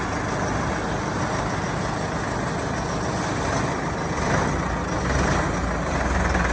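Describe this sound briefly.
Morbark Hurricane 18 brush chipper's engine running steadily just after starting.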